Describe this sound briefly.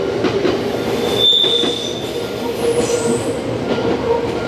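Red Meitetsu electric train passing over a level crossing.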